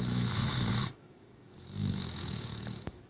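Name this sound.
dog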